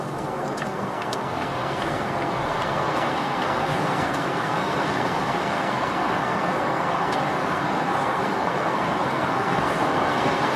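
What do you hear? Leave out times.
Tyre and wind noise inside the cabin of a Volvo C40 Recharge electric SUV at highway speed, a steady rushing with no engine note.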